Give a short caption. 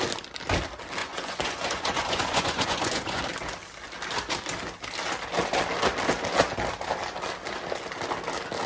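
Sealed plastic zipper bag of chicken pieces in marinade being kneaded and shaken by hand to coat the meat: continuous crinkling and rustling of the plastic, rising and falling as the bag is worked.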